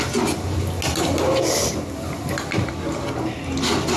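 Metal fork and spoon clinking and scraping against a plate of rice, with several sharp clinks, most of them in the first three seconds.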